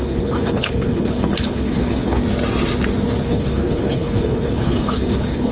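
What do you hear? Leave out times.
Close-up crunchy bites and chewing of a crisp toasted sandwich, with a few sharp crunches, over the steady hum of a car's engine running.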